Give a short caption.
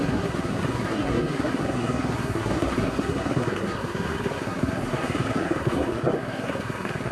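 Small motorcycle engine running steadily while riding, its pitch wavering slightly as the speed changes.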